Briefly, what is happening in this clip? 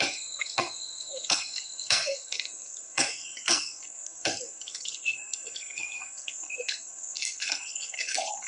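Fish being cleaned with a knife on a river rock.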